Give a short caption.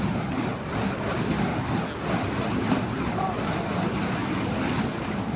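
Steady wind noise buffeting the microphone, with the rush of sea surf behind it.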